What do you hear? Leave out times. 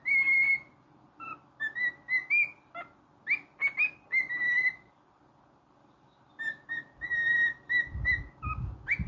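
A cockatiel whistling a tune: phrases of short whistled notes that slide up and down around one pitch, pausing a few times between phrases.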